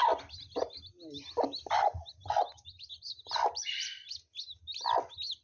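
Newly hatched chicks peeping continuously in high, quick chirps. A broody hen's short, louder clucks cut in about six times.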